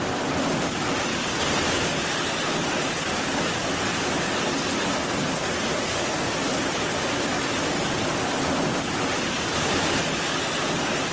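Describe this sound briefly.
Heavy rain falling steadily: a dense, even hiss that swells briefly a few times.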